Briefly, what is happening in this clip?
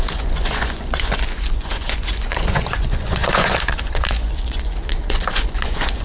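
Reformed gym chalk discs being crumbled and crushed by hand: dry, irregular crunching and crackling of chalk chunks and loose powder, with a few louder crunches along the way, over a low steady hum.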